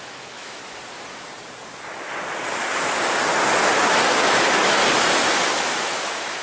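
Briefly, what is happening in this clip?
Sea waves breaking on a sandy beach and washing up the shore.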